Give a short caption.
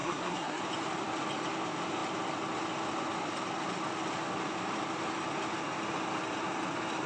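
Rice milling machine running steadily: a constant, unchanging mechanical din with a steady hum under it.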